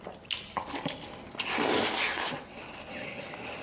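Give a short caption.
A man eating braised lamb and noodles close to the microphone.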